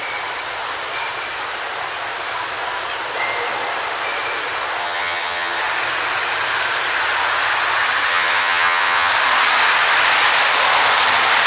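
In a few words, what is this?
traffic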